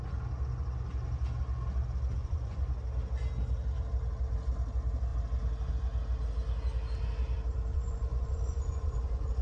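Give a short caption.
Diesel-electric locomotive number 9055 running past close by, hauling its train of coaches: a deep, steady engine rumble that grows louder as it nears.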